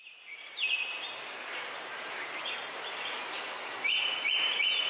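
Birdsong over a steady outdoor hiss, fading in during the first second, with many short high chirps. Near the end one bird repeats a short note four times in quick succession.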